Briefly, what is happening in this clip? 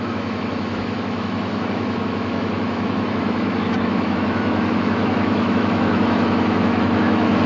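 Tour boat's engine running with a steady drone, growing gradually louder.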